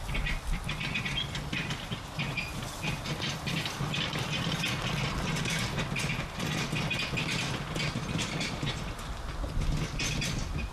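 Golf cart running, towing a small dump trailer, with a steady low motor hum and irregular rattling and clattering throughout.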